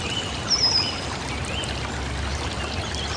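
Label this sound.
water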